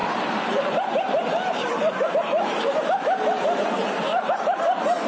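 A group of men laughing at a joke, with quick repeated ha-ha sounds overlapping one another.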